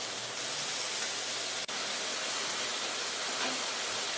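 Skinless chicken breasts and Brussels sprouts sizzling steadily in a sauté pan, an even frying hiss, with a momentary break about two seconds in.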